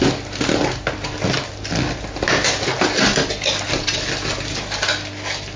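A small cardboard box being opened by hand: the flaps pulled apart and the packaging handled, with irregular crackles, rustles and small clicks.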